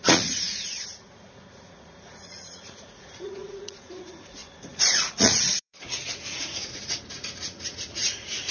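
Electric drill whirring in short bursts as it drives screws through a gypsum board into the ceiling frame: two bursts at the start, the second lasting about a second, and two more about four and a half seconds in. After a brief dropout, a string of quick scraping clicks follows.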